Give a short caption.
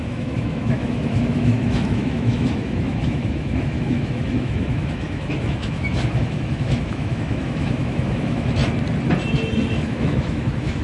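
Passenger train's LHB coaches rolling slowly past on arrival: a steady low rumble with occasional sharp wheel clacks over rail joints.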